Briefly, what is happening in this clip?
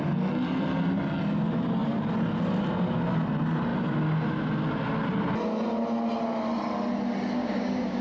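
Several pre-1980 classic banger racing cars running together, engines revving with pitch rising and falling in a loud, continuous mix.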